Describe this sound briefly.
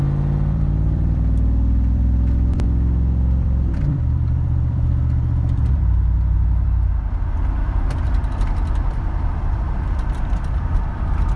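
Engine and straight-through exhaust, with two X-pipes and no resonators, heard from inside the cab while the vehicle accelerates.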